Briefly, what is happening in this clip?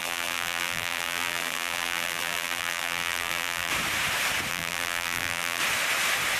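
Small mountain waterfall cascading down a rocky chute.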